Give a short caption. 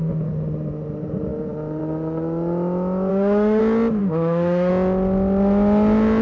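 Yamaha XJR 1300 air-cooled inline-four running through a Dominator aftermarket slip-on muffler while riding.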